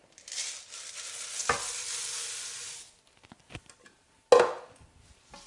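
Dried lentils poured from a jar into a wok of tomato sauce, a rushing hiss for about two and a half seconds. A few light clicks follow, then one sharp knock near the end.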